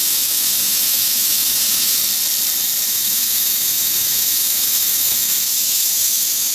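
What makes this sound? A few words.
dental handpiece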